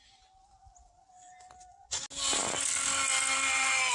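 Omlet automatic chicken coop door's motor running against a door frozen shut with ice. A faint steady whine is followed, about two seconds in, by a loud, steady whirring hum.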